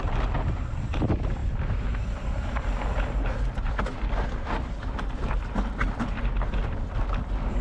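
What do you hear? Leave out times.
Mountain bike riding a dirt singletrack at speed, with wind rumbling on the action camera's microphone and frequent clicks and knocks as the bike rattles over the trail.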